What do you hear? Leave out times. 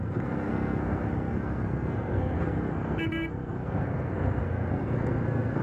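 Yezdi Roadster single-cylinder motorcycle engine running under way in traffic.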